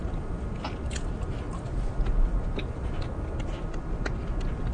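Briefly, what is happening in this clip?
Close-miked chewing of a soft, filled melon bun, with a few sharp clicks scattered through the chewing.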